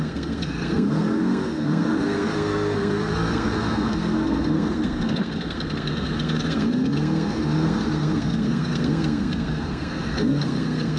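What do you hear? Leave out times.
Trophy truck engine under race throttle, its pitch climbing and dropping again and again as the throttle is opened and lifted, over a steady noisy rush.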